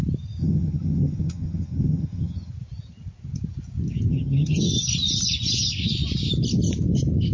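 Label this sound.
birds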